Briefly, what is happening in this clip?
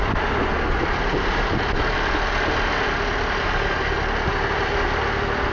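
River boat's engine running steadily under way, with the wash of water along the hull.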